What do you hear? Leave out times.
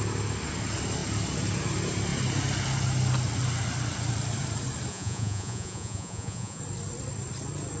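Outdoor ambience: a steady high-pitched insect drone over a low, wavering rumble.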